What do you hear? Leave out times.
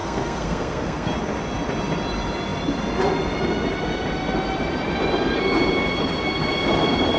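A train running by, its rumble growing louder.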